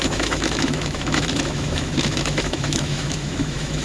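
Car engine pulling uphill under throttle, heard from inside the cabin as a steady low hum, with rain falling on the car and its windshield.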